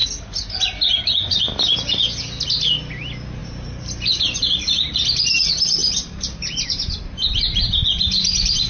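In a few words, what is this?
bush lark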